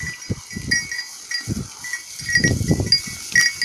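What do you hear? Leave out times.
Flock of sheep moving through dry grass: irregular rustling and low knocks.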